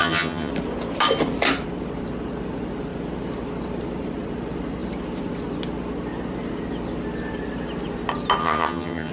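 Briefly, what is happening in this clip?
Kitchen utensil sounds.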